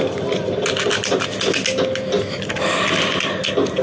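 Battle spinning tops launched into a plastic bowl arena, clattering with irregular sharp clicks as they knock against each other and the bowl, over a faint steady whir.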